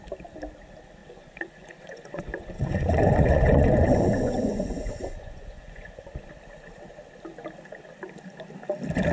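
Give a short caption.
Underwater recording of scuba bubbles gurgling.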